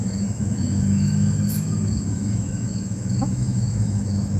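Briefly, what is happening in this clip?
Hens clucking low and softly.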